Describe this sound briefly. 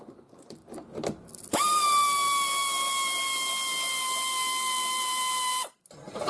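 Scattered clicks and knocks of plastic trim fasteners being worked loose with a screwdriver.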